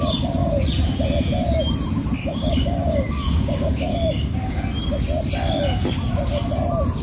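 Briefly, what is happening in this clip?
Doves cooing over and over in short, arched notes, with small birds chirping higher up, over a steady low rumble and a thin steady high tone.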